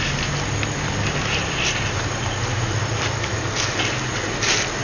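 Steady, high, unbroken trill of night insects such as crickets over a low steady rumble, with a few faint clicks.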